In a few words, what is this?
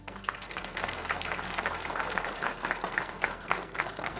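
applause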